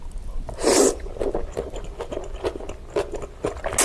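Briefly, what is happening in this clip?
Close-miked eating of chewy spicy cold noodles.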